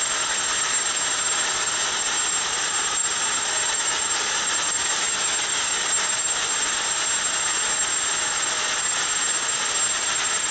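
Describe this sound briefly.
Homemade leaf blower running steadily: a loud, even rush of air with a steady high-pitched whine.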